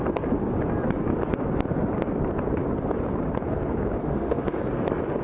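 Fireworks and firecrackers going off all over a city, heard from a distance: a dense, continuous crackling din with many sharp bangs, about two or three a second.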